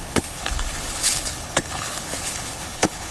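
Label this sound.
hoe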